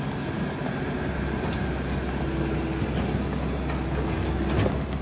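Skid loader engine running steadily as it pushes a gravity wagon toward the shed, with a few faint clicks.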